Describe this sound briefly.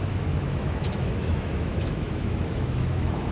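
Steady low rumble of a twin-engine jet airliner's engines on short final approach, heard from a distance, with wind on the microphone.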